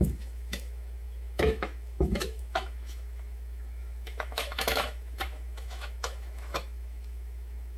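Plastic oil bottles and a jug being handled and set down on a table: a series of knocks and clunks, the loudest about a second in and a quick cluster about four and a half seconds in, over a steady low hum.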